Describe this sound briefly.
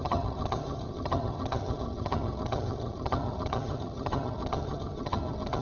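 A milking machine running in a milking parlour.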